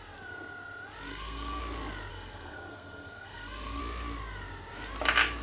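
Vibration motor of a RubBall massage ball humming while it is squeezed in the hands. Its pitch sags twice and recovers as the pressure slows the motor, which the reviewer thinks may be partly down to a battery that is not fully charged. A sharp knock comes near the end.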